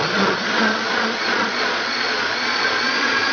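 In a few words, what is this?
blender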